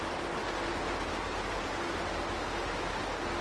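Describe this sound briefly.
Diesel locomotives running as they approach through a tunnel, heard as a steady wash of noise over a low, steady engine hum.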